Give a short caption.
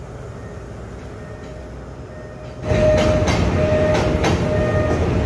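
Metro train noise: a steady low rumble.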